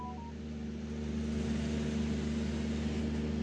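A steady mechanical hum with a hiss over it, growing slightly louder during the first second or so.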